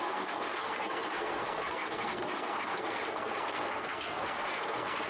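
Big Thunder Mountain Railroad's mine-train roller coaster running on its track: a steady, fast clatter of the train's wheels and running gear.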